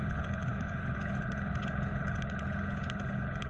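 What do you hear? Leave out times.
Motorcycle engine running at cruising speed with wind and road noise, heard from the rider's seat behind the windscreen.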